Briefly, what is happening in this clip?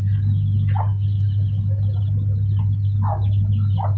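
Birds giving short repeated calls over a steady low hum.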